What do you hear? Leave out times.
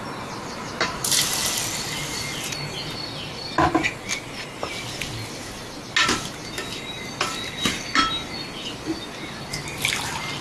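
Scattered knocks and clicks of a wooden spoon against a rice cooker's pot, with a short splash of water.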